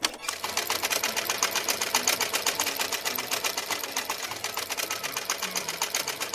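A fast, steady mechanical clatter of about ten ticks a second, fading out near the end.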